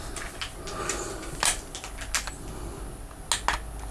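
Sharp plastic clicks of the buttons on a toy RC car's handheld remote control being pressed, a handful of them spread irregularly, the loudest about one and a half seconds in.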